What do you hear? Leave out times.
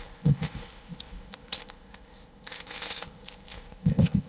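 Scissors cutting open the foil wrapper of a Topps baseball card pack, the wrapper crinkling.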